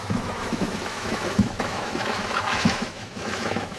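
Peel-and-stick roofing underlayment being peeled and pulled out, a rough crackly rustle that swells a couple of seconds in, with dull knocks of boots stepping on the plywood roof deck.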